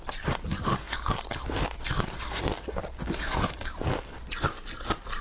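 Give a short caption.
Chunks of ice crunched and chewed between the teeth, a steady, dense run of sharp cracks, with a metal spoon scraping and clinking against the plastic bowl now and then.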